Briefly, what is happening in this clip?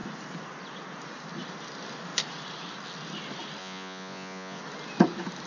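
Steady outdoor background noise on an open fishing boat while an angler casts and works a rod and reel. A few short clicks and knocks from the tackle and boat cut through it.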